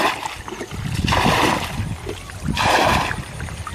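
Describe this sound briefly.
Black plastic bucket bailing muddy water from a shallow ditch.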